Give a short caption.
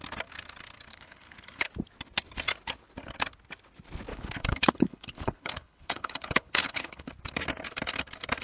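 Irregular metallic clinks, knocks and rattles of slotted steel strut channel and its bolts being handled and refitted on the frame.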